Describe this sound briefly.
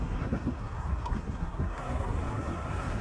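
Kawasaki KX250 dirt bike engine revving hard and easing off again and again as it is ridden, heard from on board the bike.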